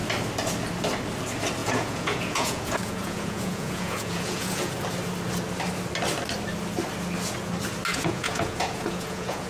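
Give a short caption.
Kitchen clatter: dishes and utensils clinking and knocking irregularly, with the sharpest knocks in the later part.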